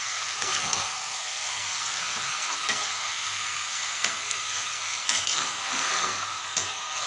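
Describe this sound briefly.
Chicken masala sizzling as it is slow-fried (bhuna) in a steel kadhai, a metal spatula stirring and scraping it around the pan with scattered clicks over a steady frying hiss.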